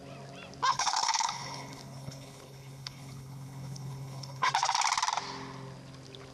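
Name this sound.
sandhill crane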